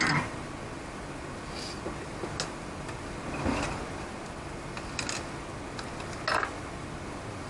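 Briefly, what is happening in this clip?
Soldering gear, a solder spool and a brass tip-cleaner tin, being handled and set down on a workbench: scattered light clicks and knocks.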